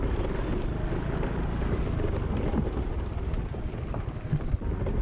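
Motor scooter running along at riding speed, a steady low engine and road rumble mixed with wind on the microphone.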